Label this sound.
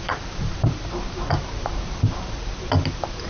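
paint bottle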